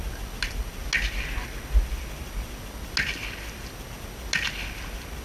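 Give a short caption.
A wooden stick striking thin pond ice again and again.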